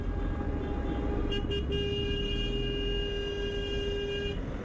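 A vehicle horn: two quick toots about one and a half seconds in, then one held for about two and a half seconds, over the steady running of a Royal Enfield Bullet 350's single-cylinder engine.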